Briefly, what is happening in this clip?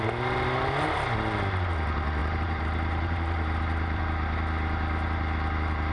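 Formula SAE race car's engine running at low revs as the car rolls slowly.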